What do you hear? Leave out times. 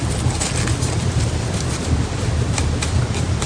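Small scattered clicks and rustles of hands handling craft supplies (a small ruler and ribbon) over a low steady hum.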